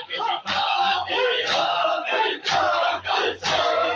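A crowd of men doing matam, striking their bare chests with open palms together about once a second, four strikes here. Between the strikes the crowd's voices shout and chant loudly.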